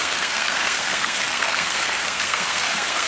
great Rundale manor, with botanical garden and fountain
12 September, 14:30